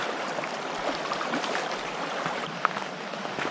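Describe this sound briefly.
Small waves lapping on a rocky pond shore: a steady wash of water with faint light splashes.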